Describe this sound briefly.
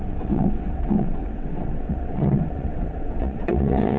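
Light handling knocks as a wooden blank is set on a bandsaw table.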